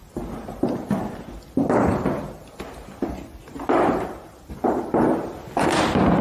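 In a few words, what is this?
footsteps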